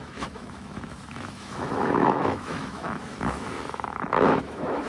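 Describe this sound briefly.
Wet sponge full of soapy detergent water being squeezed over and over.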